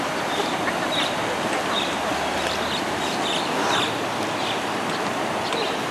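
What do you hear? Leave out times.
Steady rushing of a swollen, fast-flowing river.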